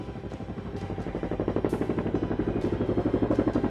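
Navy Seahawk helicopter hovering low over a flight deck with an underslung supply load, its rotor beating in a rapid, even pulse that grows louder.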